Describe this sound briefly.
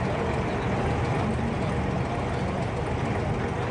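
Inboard diesel engine of a wooden abra water taxi running with a steady low drone, with passengers' voices in the background.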